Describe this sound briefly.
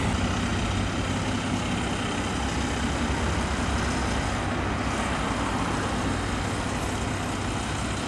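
Aerial ladder fire engine's diesel engine running as it manoeuvres.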